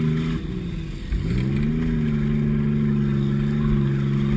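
Car engine heard from inside the cabin while driving, running at steady revs. About half a second in its pitch drops away, then climbs back up about a second later and holds steady.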